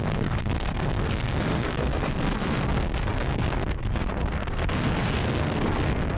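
Hurricane Sandy's gusting wind buffeting the microphone: loud, steady wind noise with a deep rumble, dipping briefly about three and a half seconds in.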